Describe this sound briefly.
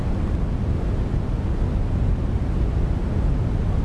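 Steady rushing background noise, heaviest in the low end, with no distinct sounds standing out.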